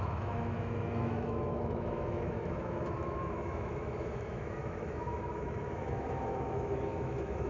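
A car's engine and tyre noise, heard from inside the cabin while driving: a steady rumble.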